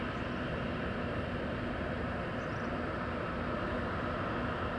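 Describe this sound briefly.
Boeing 747's four jet engines running as the jet rolls along the runway.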